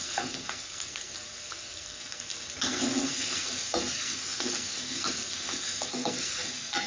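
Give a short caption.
Food sautéing in hot oil in a wok, sizzling steadily, while a metal ladle stirs it, clinking and scraping against the pan now and then.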